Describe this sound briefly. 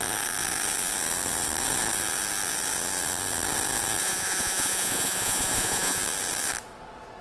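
MIG welding arc from an ESAB Rebel 235 in sMIG mode, at 230 in/min wire feed and about 115 A and 17.7 V, running steadily and smoothly on a fill pass in a steel groove joint.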